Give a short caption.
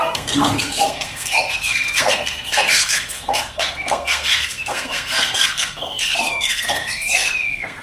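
Bird-like chirps and squeaking glides over dense small clicks and scrapes, made by hands rubbing and working a white bowl.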